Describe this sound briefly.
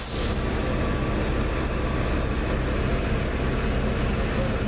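Heavy diesel engine of a mobile truck crane running steadily under load.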